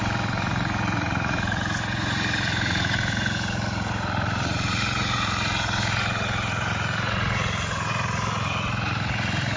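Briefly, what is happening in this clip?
Small engine of a walk-behind motor tiller running steadily under load as its tines churn the soil, its note shifting now and then.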